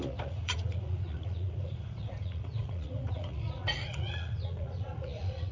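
Metal spoons clicking against ceramic plates and bowls during a meal, a couple of sharp clinks standing out, over a steady low hum.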